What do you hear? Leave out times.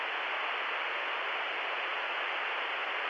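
Steady, muffled hiss of TV-style static noise, even and unchanging, with no high end.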